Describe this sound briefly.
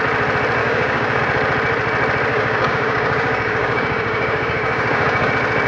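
Vespa GTV 300 ie's single-cylinder four-stroke engine idling steadily while air is bled from its freshly refilled liquid cooling system.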